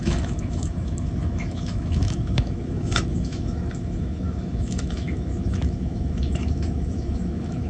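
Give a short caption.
Juvenile Greek tortoise biting and chewing a fresh komatsuna leaf: faint, crisp crunches at irregular intervals.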